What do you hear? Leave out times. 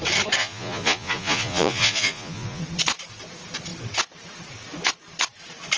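Pneumatic nail gun firing nails one at a time through scotia moulding into the top of an MDF cabinet: a string of sharp shots at uneven intervals.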